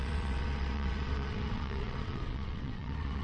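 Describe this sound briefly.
Class A motorhome's engine running under load as it works through soft sand, over a steady deep rumble.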